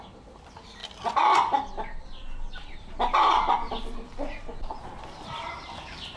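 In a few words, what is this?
chicken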